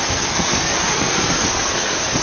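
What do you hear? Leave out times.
Heavy storm surf breaking and churning over a rocky shore, under steady wind noise on the camcorder microphone.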